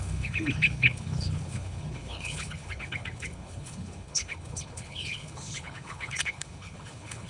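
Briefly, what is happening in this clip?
Aviary birds giving short, scattered chirps, with wing flutters now and then.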